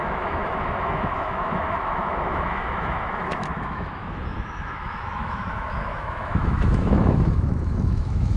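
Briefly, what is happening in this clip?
Riding noise picked up by a camera mounted on a moving touring bicycle.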